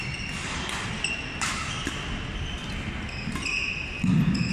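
Badminton rally in a sports hall: court shoes squeaking repeatedly on the wooden floor as players lunge and turn, with sharp racket strikes on the shuttlecock about one and a half and two seconds in. A louder low thud comes about four seconds in.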